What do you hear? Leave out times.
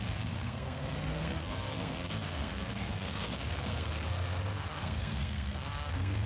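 Many demolition derby car engines revving hard together, their pitch rising and falling, with a few sharp bangs of cars hitting each other.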